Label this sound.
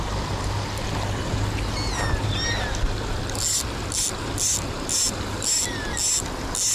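fishing reel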